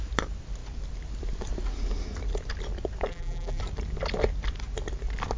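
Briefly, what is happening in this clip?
Close-up chewing of springy pineapple-flavoured konjac jelly cubes: wet squishing with many small, irregular sharp clicks from the mouth.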